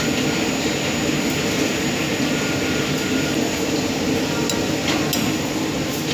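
A steady, loud mechanical drone with no change in pitch, with a couple of light clicks about four and a half seconds in as a metal spoon touches the serving plate.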